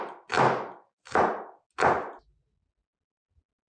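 Kitchen knife chopping vegetables on a cutting board: four sharp chops a little under a second apart, each with a short ringing tail, stopping about two and a half seconds in.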